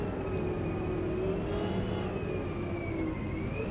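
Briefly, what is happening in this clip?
Wheel loader's diesel engine running steadily as it drives with a loaded bucket.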